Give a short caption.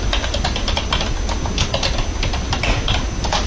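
Typing on a computer keyboard: a run of irregularly spaced keystroke clicks, over a steady low hum.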